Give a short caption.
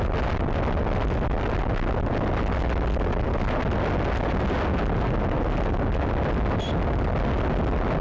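Loud, steady wind noise buffeting the microphone of a camera mounted on a bicycle riding at racing speed.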